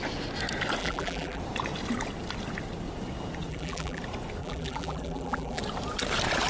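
Water sloshing and lapping up close while a hooked rainbow trout is played in on a fly rod, with scattered small clicks and knocks and a short burst of splashing about six seconds in.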